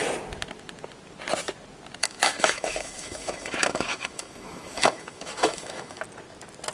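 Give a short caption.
A cardboard J-card glued onto a steelbook case being peeled off: paper tearing and crinkling as it pulls away from stubborn adhesive, with a few sharp clicks.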